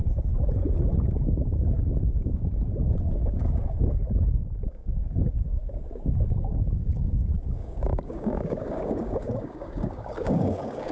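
Wind rumbling on the microphone over lapping water, then from about eight seconds in, splashing as a hooked northern pike thrashes at the surface beside the inflatable boat.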